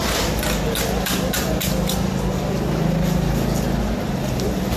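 Knife knocking on a wooden cutting board as a tuna is cut: about seven sharp knocks in the first two seconds, then a few more, over a steady low mechanical hum.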